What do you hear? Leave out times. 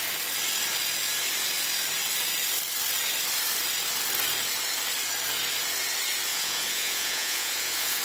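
Angle grinder fitted with a hook-and-loop sanding pad, running steadily while it sands a wooden board.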